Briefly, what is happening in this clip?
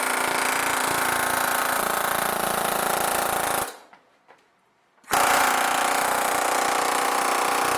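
Pneumatic air hammer (rivet gun) hammering, forming the edge flange of a thin aluminium wing rib over a form block.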